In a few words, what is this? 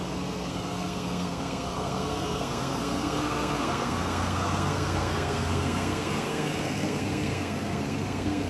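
truck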